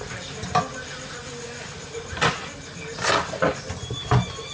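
Dishes knocking and clinking together as they are hand-washed at a sink: about five sharp clinks spread out, the loudest about two and a half seconds in.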